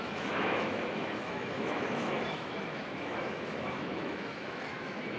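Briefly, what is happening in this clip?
Spectators' chatter mixed with a steady roar, under a faint high whine that slowly sinks in pitch across the whole stretch.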